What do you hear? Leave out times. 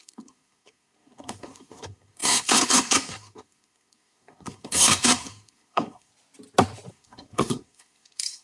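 Pocket-hole screws being driven into a wood joint with a drill and square driver bit.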